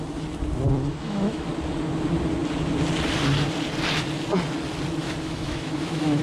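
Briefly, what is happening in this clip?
Swarm of disturbed wild honeybees buzzing around their opened nest: a steady, low drone of many wingbeats.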